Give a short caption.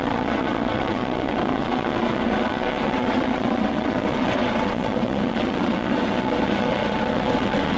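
Eurocopter EC155 twin-turbine helicopter running: a steady, dense engine and rotor noise with a thin high whine above it.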